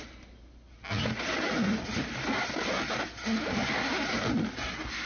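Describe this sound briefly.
Hands and long stiletto nails rubbing, squeezing and scratching the skin of a large inflated latex balloon.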